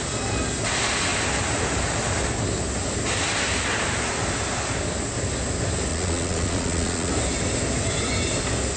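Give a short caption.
Steady machinery noise in a sheet-metal factory hall: a low, uneven rumble under a broad hiss.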